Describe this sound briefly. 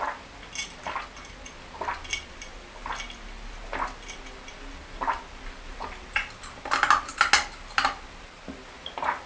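Close-miked chewing and wet mouth smacking on soft spicy meatballs and boneless chicken feet in thick sauce.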